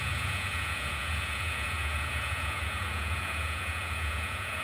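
Steady, loud rushing noise over a deep low rumble, beginning to fade near the end.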